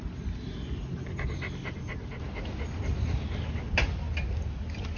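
A corgi panting close by, with a single sharp click about four seconds in.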